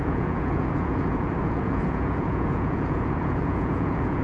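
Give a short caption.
Steady cabin noise of an Airbus A321neo in flight, heard inside the cabin: an even drone of jet engines and rushing air, with a few faint steady low hums.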